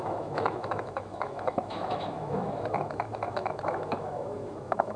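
Backgammon checkers and dice clicking and clacking on wooden boards, many light irregular clicks, with two sharper clicks near the end.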